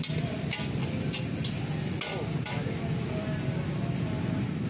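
Metal spatula scraping and clanking against a steel wok while stir-fried noodles are tossed, several quick strokes in the first three seconds, over a steady low roar.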